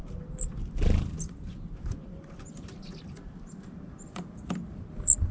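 Small songbirds giving short, high chirps several times, the loudest near the end, over scattered light taps and a brief rustle about half a second in.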